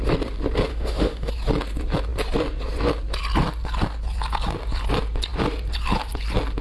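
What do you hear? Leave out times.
A person biting and chewing a block of frozen shaved ice: loud, rapid, continuous crunching, over a steady low hum.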